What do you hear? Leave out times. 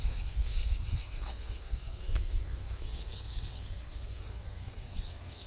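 Steady, unbroken high trill of an insect chorus such as crickets, with a low rumble underneath and scattered short bird chirps.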